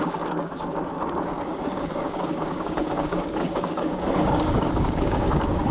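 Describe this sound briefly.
Wind buffeting the microphone over the steady rolling noise of bike tyres on sandstone slickrock.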